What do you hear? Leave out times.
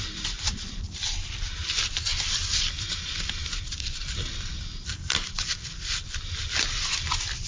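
Gloved hands working a rubber O-ring and seals onto a steel hydraulic-cylinder gland nut: faint rubbing and rustling of gloves, rubber and metal over a steady low hum.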